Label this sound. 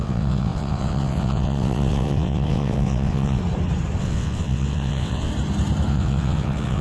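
small engine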